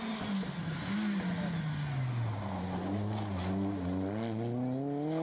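A first-generation Renault Clio rally car's engine at full stage pace. Its pitch falls about two seconds in as the car brakes into the corner, then climbs steadily as it accelerates out.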